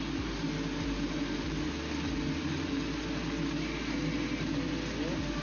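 Shell-on prawns sizzling in a frying pan over a gas flame, over a steady low hum.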